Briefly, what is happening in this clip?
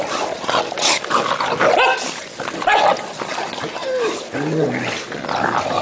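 Dogs at rough play, a Great Pyrenees, a mastiff and bulldogs.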